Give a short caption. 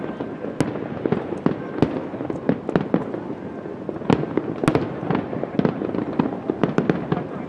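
Fireworks display: a steady din of crackling and rumbling from aerial shells.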